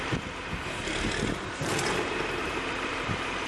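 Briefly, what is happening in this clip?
A John Deere backhoe loader's diesel engine idling steadily, with a few brief knocks over the drone.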